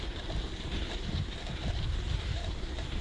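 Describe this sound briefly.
Wind buffeting the microphone of a bike-mounted GoPro while riding a gravel bike, with a steady, uneven low rumble.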